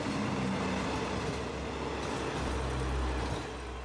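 Diesel multiple-unit express train, its cars powered by Cummins NTA855-R1 diesel engines, passing close at speed: a loud, steady rush of wheels on rail with engine drone, and a deep engine hum that comes in strongly about two and a half seconds in and eases slightly near the end as the train moves away.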